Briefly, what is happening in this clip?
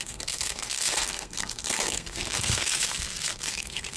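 Foil wrappers of Panini Illusions football card packs crinkling and tearing as packs are ripped open and handled.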